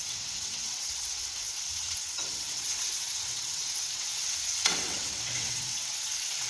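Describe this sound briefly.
Hot oil sizzling steadily in a frying pan on a gas stove as food fries, with a few sharp clicks or knocks.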